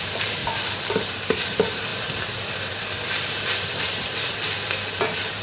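Chopped onions, garlic and peppers sizzling in hot olive oil in a stainless steel pot as chopped tomatoes go in and are stirred with a wooden spoon, with a few faint knocks of the spoon against the pot.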